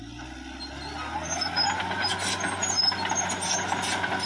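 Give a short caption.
Caterpillar D6R XL bulldozer's diesel engine working under load.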